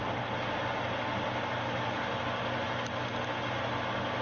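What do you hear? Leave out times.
Metal lathe running steadily while turning a 4140 steel bar down to a valve stem. It is an even mechanical hum with several steady tones held throughout, over the noise of the cut.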